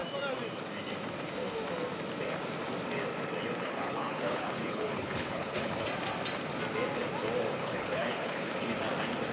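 Outdoor road-race ambience: a steady rushing noise with faint voices in it, and a quick run of five or six sharp clicks about five seconds in.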